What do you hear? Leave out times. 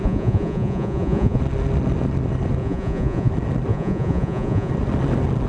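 Multirotor drone's motors and propellers humming steadily at a near-constant pitch, with a little wind rush.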